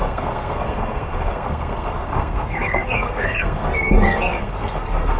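Small birds chirping, a few short calls that rise and fall in pitch about three to four and a half seconds in, over a steady hiss of rain. A single knock sounds about four seconds in.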